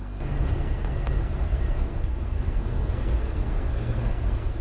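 Outboard motor on a small fishing boat running at speed, under a steady rush of wind and water; it gets louder and rougher about half a second in.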